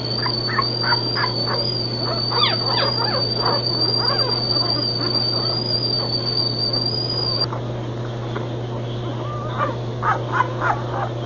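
Six-day-old Portuguese Water Dog puppies squeaking and whimpering in quick runs while rooting for the teats to nurse. A steady high-pitched whine in the background cuts off about seven seconds in.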